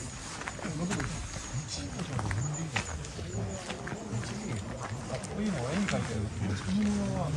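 Indistinct talk from people standing around, with scattered footsteps on asphalt; the voices grow closer near the end.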